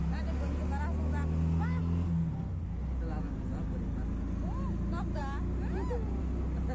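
Engine of a passenger vehicle running steadily as it drives, a continuous low drone heard from inside the cabin, with people's voices talking over it.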